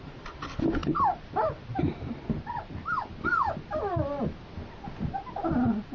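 Flat-coated retriever puppies, about three and a half weeks old, whimpering and squeaking. Many short, high cries, mostly falling in pitch, begin about half a second in and keep coming, often overlapping.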